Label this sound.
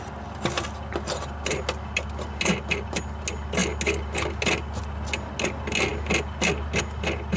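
wing nut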